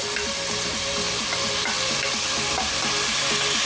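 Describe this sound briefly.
Diced carrots and onions sizzling in hot oil in a stainless steel pan.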